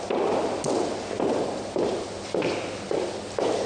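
Footsteps on a hard floor, a sharp knock about every half second, echoing in a large room as a person walks up to a lectern.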